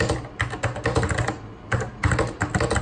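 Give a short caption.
Continuous fast typing on a mechanical Apple keyboard: dense runs of clacking keystrokes.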